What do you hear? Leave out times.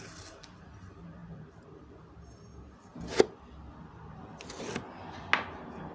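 Masking tape being pulled off the roll and wrapped around a LEGO Technic wheel hub, a crackly peeling sound.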